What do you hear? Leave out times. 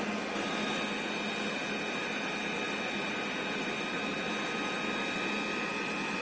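Electric air blower running steadily with a whine, pumping air into a giant latex balloon.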